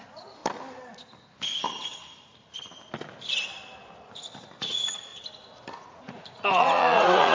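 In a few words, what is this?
tennis rally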